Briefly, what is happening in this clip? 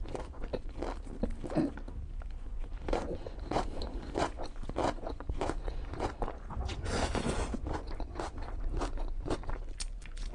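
Close-miked eating sounds: a person crunching and chewing mouthfuls of spicy ramen noodles and crisp raw greens, with many small wet clicks.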